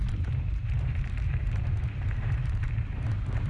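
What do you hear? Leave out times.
Wind buffeting the microphone of a camera mounted on a mountain bike as it rolls fast down a rocky dirt trail, a heavy steady rumble with frequent rattles and knocks from the bike and tyres going over bumps and stones.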